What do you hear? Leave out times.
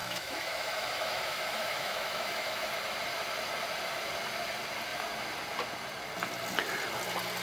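Bunn My Cafe single-serve coffee maker brewing in its pulsed mode.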